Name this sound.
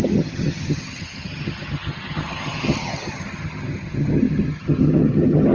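wind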